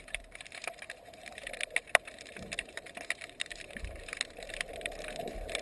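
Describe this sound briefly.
Underwater ambience on a rocky reef, picked up by a camera underwater: a continuous crackle of sharp clicks with irregular low thumps of moving water against the camera.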